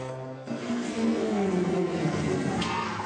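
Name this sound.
rally car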